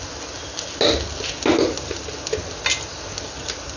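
A few sharp clinks and knocks of kitchen utensils against cookware, the loudest about a second in and just under two seconds in, with a lighter one near three seconds.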